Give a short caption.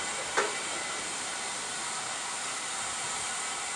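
Steady hiss of steam escaping from the standing GWR pannier tank locomotive No. 1501.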